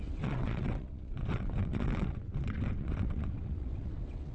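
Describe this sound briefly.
Wind rumbling on the microphone of a moving bicycle, with a steady run of knocks and rattles as the tyres roll over the wooden planks of a bridge deck.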